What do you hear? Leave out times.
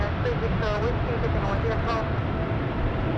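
Boeing 777-300ER's two GE90-115B turbofan engines at high thrust during the takeoff run.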